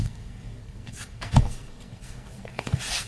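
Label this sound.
mouse clicks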